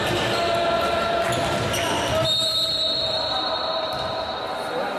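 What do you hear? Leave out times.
Indoor basketball game in a reverberant sports hall: the ball bouncing on the wooden court, players' voices and shouts, and short high-pitched squeaks scattered throughout.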